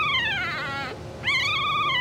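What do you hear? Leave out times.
Newborn English bulldog puppies, about two hours old, squealing.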